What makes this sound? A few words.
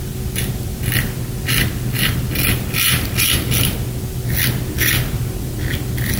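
straight razor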